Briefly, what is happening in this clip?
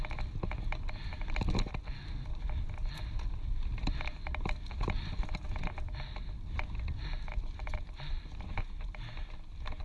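Mountain bike ridden over a rough forest dirt trail: a continuous rumble and rattle from the tyres and bike, with frequent knocks as it goes over bumps.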